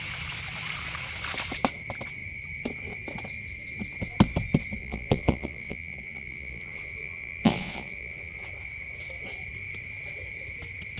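Rinse water pouring out of a plastic basin through a plastic colander for the first couple of seconds. Then plastic basins and the colander knock and clatter as the washed fish are handled, with the loudest knock just before 8 seconds. A steady high chirring of crickets runs underneath throughout.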